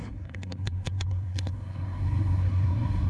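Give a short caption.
Air horn of an approaching Florida East Coast GE ES44C4 diesel locomotive, sounding three blasts.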